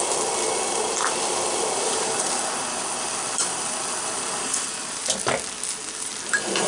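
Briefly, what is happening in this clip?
Dashi broth bubbling at a simmer in a small enamel saucepan, with light clicks of chopsticks and utensils against the pot.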